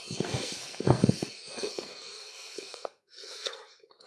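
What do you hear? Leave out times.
Close-up chewing and mouth sounds from eating a piece of aerated peppermint chocolate.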